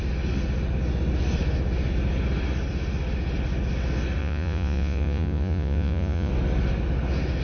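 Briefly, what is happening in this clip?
Oxy-fuel torch flame burning steadily against a hydraulic cylinder part, heating it, over a steady low engine rumble.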